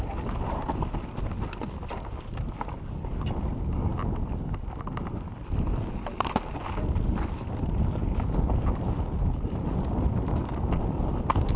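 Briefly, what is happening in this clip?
Giant Reign enduro mountain bike descending a dirt trail at speed: wind buffeting the camera microphone and tyres rumbling over the dirt, with scattered sharp clicks and knocks from the bike over bumps.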